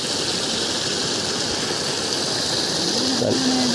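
Water gushing from two pipe outlets of a well pump's Y-joined discharge line and splashing onto the ground, a steady rush.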